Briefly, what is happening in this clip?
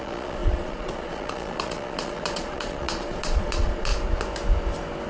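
A kitchen knife cutting soft steamed rava dhokla in a steel plate.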